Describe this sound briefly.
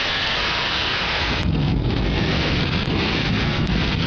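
Thunderstorm: heavy rain hissing steadily.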